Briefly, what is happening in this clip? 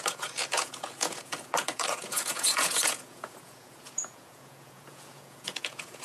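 Plastic items and packaging handled during an unboxing: scattered clicks and taps.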